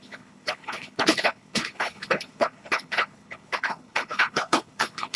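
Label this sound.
posterboard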